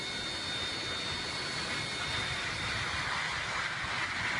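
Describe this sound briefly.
Jet airliner's engines running loud and steady at close range: a high whine of several held tones over a rushing hiss.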